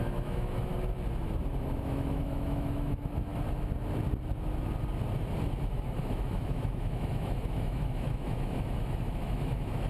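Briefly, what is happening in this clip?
BMW Z4 M Coupe's 3.2-litre straight-six heard from inside the cabin under hard driving on track. The engine note climbs in pitch again and again and drops back between climbs, over steady road and wind noise.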